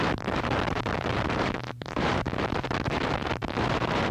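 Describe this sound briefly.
Harsh noise wall.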